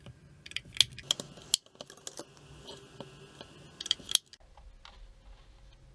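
AA batteries clicking and clattering against the plastic battery compartment of a Godox LED64 video light as they are pressed in, in irregular sharp clicks. The clicks stop about four and a half seconds in, leaving only faint taps of handling.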